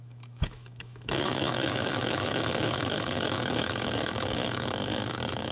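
Hand-spun prize wheel made from a caster wheel: a couple of clicks, then from about a second in a loud, fast, steady rattling whir as it spins, just starting to break into separate ticks near the end as it slows.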